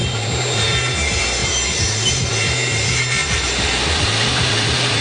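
Woodworking machine cutting bent plywood: a steady cutting noise with a low hum underneath, even throughout.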